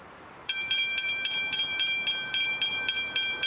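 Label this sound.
crossing bell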